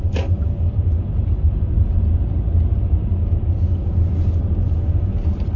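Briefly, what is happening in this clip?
A car being driven.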